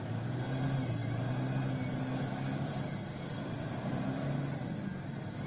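Land Rover engine running on an off-road drive, its pitch rising and falling over a steady rush of noise. A thin high whine dips in pitch every second or so.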